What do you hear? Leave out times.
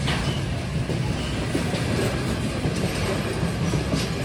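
Container freight train rolling steadily past over a level crossing: a continuous rumble and rattle of wagon wheels on the rails, with a few brief faint wheel squeals.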